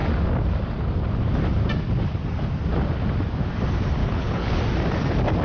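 Wind buffeting the microphone of a camera moving along a road: a steady, dense rumble with no breaks.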